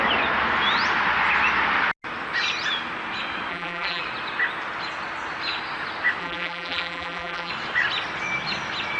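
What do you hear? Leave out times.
Small birds chirping and calling in many brief, scattered notes and short whistles, over a faint steady hum.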